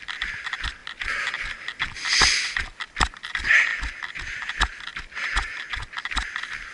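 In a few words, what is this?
footsteps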